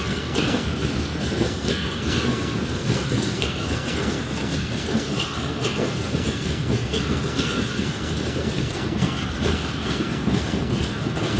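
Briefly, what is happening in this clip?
A Newari procession band's drums and cymbals, played loudly and without a break in a dense, clattering rhythm.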